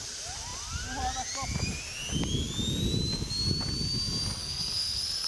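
A high whine rising steadily in pitch over several seconds, like a jet turbine spooling up, over a rushing noise. It levels off near the top and cuts off suddenly at the end.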